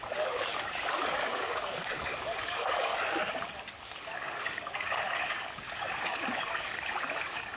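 Water sloshing and swishing around a person wading waist-deep through a shallow canal, in uneven surges as he pushes forward.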